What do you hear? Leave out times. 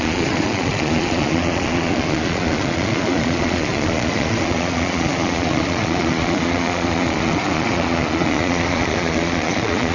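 Muddy floodwater rushing over the broken edge of a submerged low concrete causeway and cascading down, a steady rush of water.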